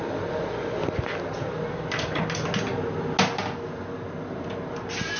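Steady running rumble and hum of an M7 electric railcar heard inside its restroom. Over it come a few clattering knocks of the toilet seat being lifted, the loudest a little past halfway, and a hiss rises near the end.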